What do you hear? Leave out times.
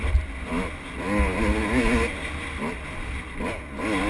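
Dirt bike engine revving up and down as the bike is ridden fast over a sandy trail, under a heavy low rumble of wind on the microphone and scattered knocks from the bumps.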